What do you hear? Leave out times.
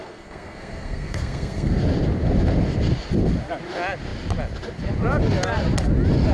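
A volleyball served by hand.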